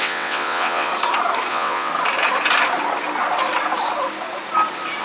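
Rock pigeons pecking seed off a concrete ledge, a dense run of rapid taps and clicks with scuffling, sped up to double speed.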